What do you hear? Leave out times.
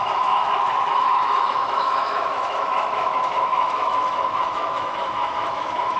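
A DCC model train running steadily around the layout track: a steady, unbroken running hum.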